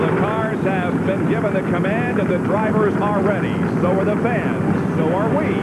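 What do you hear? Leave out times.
A field of NASCAR Winston Cup stock cars' V8 engines fired up and running together on the starting grid, a loud, dense, steady rumble.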